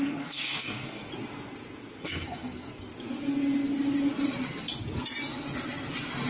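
CNC wire bending machine at work: several sharp metallic clinks of steel wire, with a steady low motor hum twice, once about half a second long and once about a second long.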